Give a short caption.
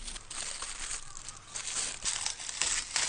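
Plastic wrap crinkling and rustling as it is handled and pulled off a cured blue resin casting.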